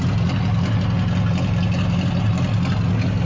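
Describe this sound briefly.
Ford NAA tractor's four-cylinder overhead-valve engine idling steadily.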